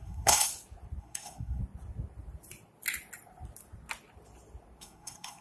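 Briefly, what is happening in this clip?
Scattered sharp clicks and taps.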